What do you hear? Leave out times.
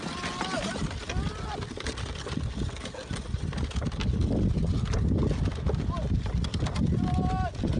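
Small wooden cart drawn by two rams rattling and knocking as it rolls over a dirt road, with the rams' hooves clopping: a steady run of small irregular knocks.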